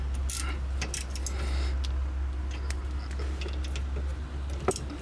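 Scattered light metallic clicks and clinks of a brake caliper bolt being threaded in by hand and tools being handled, over a steady low hum.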